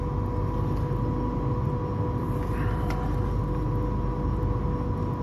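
Steady low drone of running industrial machinery, with a constant whine at two pitches over it.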